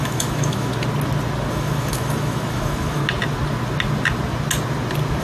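Small screwdriver turning tiny screws that fasten a graphics card's circuit board to its water block: scattered light clicks and ticks of the tool and screws, the sharpest about four and a half seconds in, over a low steady hum.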